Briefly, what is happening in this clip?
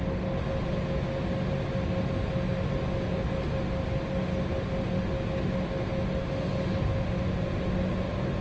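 Cabin noise inside an Embraer E190 on the ground, its GE CF34 turbofan engines running at idle thrust. It is a steady hum and rush with a steady whine, and it holds level throughout with no spool-up.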